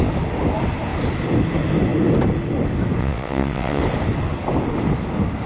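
Passenger train running: a steady low rumble and rattle of the carriage and wheels, with wind on the microphone.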